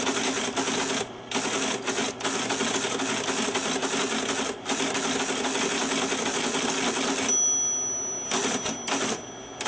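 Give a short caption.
Teletype Model 33 ASR being typed on, each keystroke printing and punching paper tape with a sharp mechanical clack.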